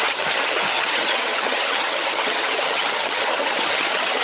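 River water rushing steadily close by, an even, unbroken flow.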